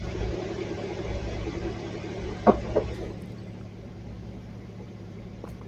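Steady low background hum of a room picked up by an open microphone, easing off a little after the middle, with one short click about two and a half seconds in.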